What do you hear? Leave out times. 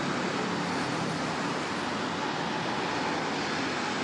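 Steady road traffic noise from cars, trucks and auto-rickshaws passing on a busy city road.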